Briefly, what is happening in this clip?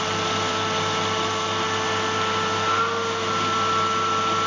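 Homemade CNC lathe taking a light finishing cut on a No. 2 Morse taper at 1100 rpm: a steady spindle whine with cutting noise.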